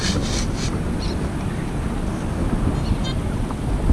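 Wind buffeting the microphone in a steady low rumble.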